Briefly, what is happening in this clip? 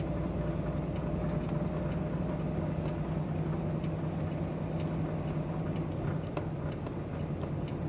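Peterbilt semi-truck's diesel engine running at highway speed, heard inside the cab with steady road and tyre noise.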